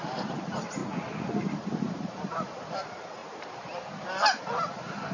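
A flock of Canada geese honking, many calls overlapping, with one louder honk near the end.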